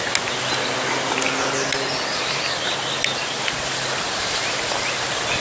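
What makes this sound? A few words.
camera handling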